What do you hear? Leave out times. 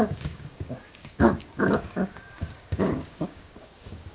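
Pembroke Welsh Corgi puppy barking at a hand in play, short high calls in quick runs with brief pauses between them.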